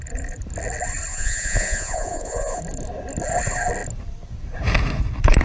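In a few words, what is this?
fishing reel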